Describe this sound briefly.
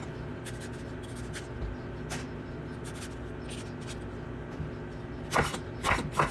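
Kitchen knife cutting bell pepper and tomato on a wooden cutting board.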